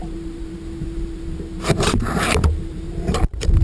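Muffled underwater sound picked up through a submerged camera housing: a steady low rumble and hum, with a cluster of knocks and rattles on the housing about two seconds in.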